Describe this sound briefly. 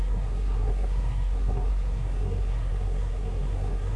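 Subaru WRX STI Type RA's turbocharged 2.5-litre boxer four on its factory exhaust, heard from behind.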